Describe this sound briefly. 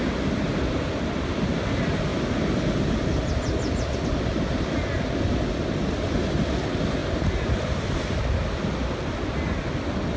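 Heavy ocean surf breaking and churning over a rocky shore: a steady rush of water.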